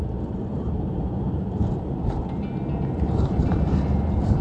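Steady low road and engine rumble of a car driving in city traffic, heard from inside the car's cabin.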